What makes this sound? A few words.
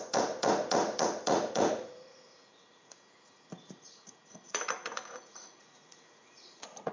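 hammer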